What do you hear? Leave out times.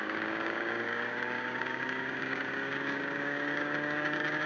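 Motorcycle engine running on the road under a steady rushing noise. The engine note drops and stays low for a while.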